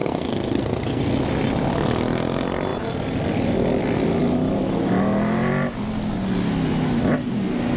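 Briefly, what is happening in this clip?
Several motorcycles riding together in a group, their engines running and revving up and down, with wind rushing over the microphone as the bike moves.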